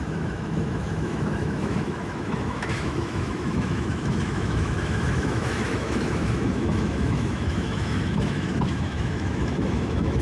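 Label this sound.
train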